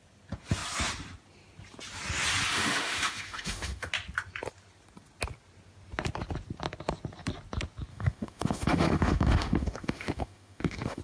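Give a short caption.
The plastic valve of an inflatable vinyl air mattress being handled and its cap opened: vinyl rubbing and crinkling with many scattered clicks and knocks.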